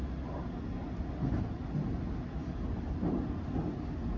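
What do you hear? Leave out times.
London Underground S8 Stock Metropolitan line train running at speed, heard from inside the carriage.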